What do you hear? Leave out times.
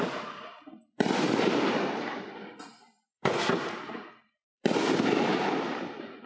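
A 12-shot consumer firework cake (Hot Fireworks' Chef's Kiss) firing aerial shells one after another.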